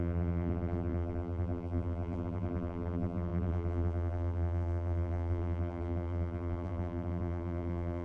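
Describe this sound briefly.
Interior cabin noise of a BCI Proma bus under way: a steady low engine and drivetrain hum with road noise. The engine note slowly rises and falls as the bus accelerates and eases off.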